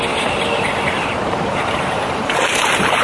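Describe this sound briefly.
Lake ambience around a small fishing boat, with water lapping and light wind.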